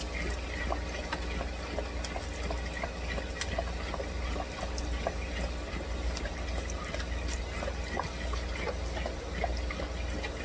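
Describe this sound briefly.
Air-driven sponge filter bubbling in a glass fishbowl: small irregular pops and trickles of air bubbles breaking at the water surface, over a steady low hum.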